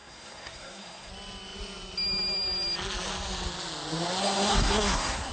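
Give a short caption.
DJI Mavic 3 quadcopter's propellers buzzing close to the microphone as it comes down to be hand-landed, growing louder.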